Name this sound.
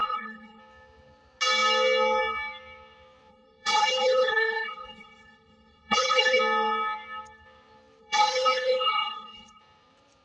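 church bell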